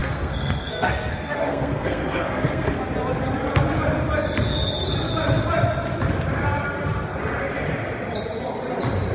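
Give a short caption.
A basketball bouncing on a hardwood gym floor during play, with short high squeaks of sneakers and players' shouts, all echoing in a large gym.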